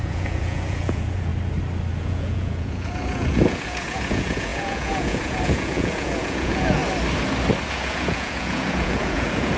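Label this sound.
car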